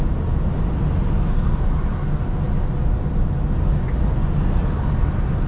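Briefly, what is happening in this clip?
Scania S450 lorry's 13-litre inline-six diesel running at road speed with tyre and road noise: a steady low drone inside the cab.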